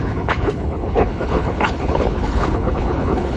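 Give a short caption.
Great Pyrenees puppy panting quietly, with a few faint short clicks.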